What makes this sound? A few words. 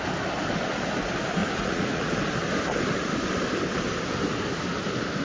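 creek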